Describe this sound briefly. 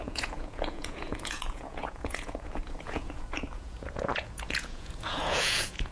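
Close-miked biting and chewing of a soft filled cake: a string of quick wet mouth clicks and smacks.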